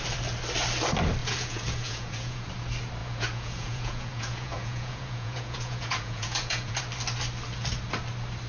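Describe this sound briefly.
Basketball trading cards and their pack being handled: scattered soft clicks and rustles as cards are slid apart and flipped, over a steady low hum.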